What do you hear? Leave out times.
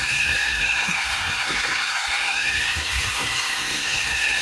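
Daiwa Tanacom 1000 electric fishing reel's motor whining as it winds in line with a hooked fish on, its pitch slowly rising and falling as the load changes.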